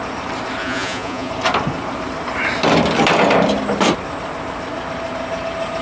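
Steel latch lever on the drop side of a GAZ Gazelle's cargo bed being worked by hand. A couple of light clicks come about one and a half seconds in, then a burst of loud metallic clanks and rattling over the next second or so as the lever and lock are swung.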